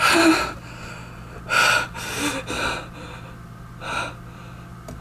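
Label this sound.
breathing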